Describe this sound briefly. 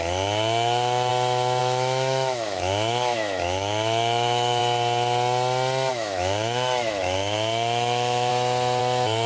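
Stihl MS 070, a large two-stroke chainsaw, running at full throttle while sawing through wood.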